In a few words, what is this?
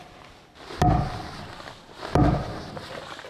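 wood strikes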